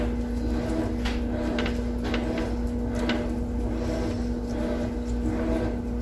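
Silicone basting brush dabbing barbecue sauce onto chicken wings on a wire cooling rack, making scattered soft taps and clicks, over a steady low hum.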